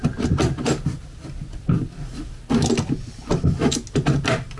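Irregular clicks and knocks of hard parts being handled as a flap is fitted to an MGB heater box.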